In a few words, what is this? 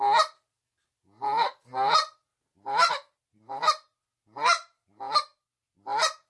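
goose call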